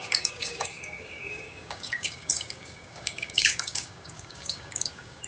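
Hands rinsing and rubbing in a shallow plastic tub of water, with small irregular splashes and drips.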